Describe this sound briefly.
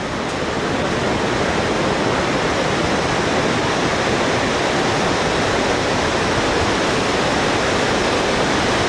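Steady rush of a fast whitewater river, mixed with wind buffeting the microphone.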